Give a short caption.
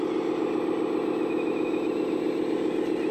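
Steady diesel-truck engine sound of a 1/14-scale RC Volvo A40G articulated dump truck running as it crawls over rough dirt.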